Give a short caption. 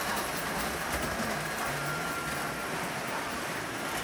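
Electric O-gauge model train running on three-rail track.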